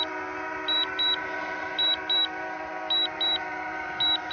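DJI Mavic Mini's propellers humming steadily as the drone descends to land on return-to-home, with the remote controller's return-to-home alert beeping in quick pairs about once a second.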